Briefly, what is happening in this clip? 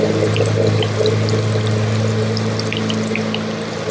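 A steady low machine hum of several tones, slowly fading, over a soft hiss with faint scattered tiny ticks, as the electrolyte of a lead-acid car battery fizzes slightly under charge from a DC stick welder. The bubbling is the sign that the sulfated cell is starting to take a charge.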